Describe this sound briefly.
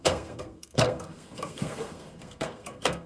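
Hand screwdriver backing screws out of a gas furnace's sheet-metal panel: scattered clicks and knocks.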